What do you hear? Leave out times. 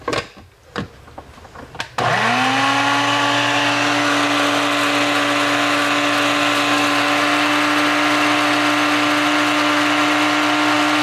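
A few clicks and knocks as the blender jar is handled.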